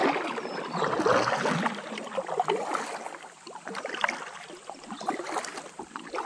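Kayak being paddled on calm river water: irregular splashing and dripping from the paddle, with water lapping at the plastic hull.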